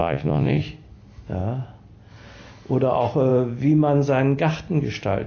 Produktion: Deutschlandradio Kultur/Norddeutscher Rundfunk 2009
Lubeck, Germany, 8 August 2009